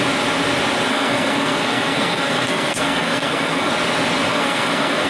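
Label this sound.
TIG welder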